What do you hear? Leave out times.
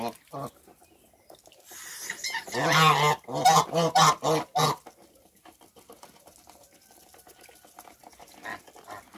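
Domestic geese honking.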